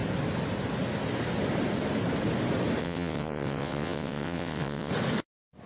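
Heavy storm surf breaking and washing over shoreline rocks, a steady rush of water driven by a tropical storm; it cuts off abruptly near the end.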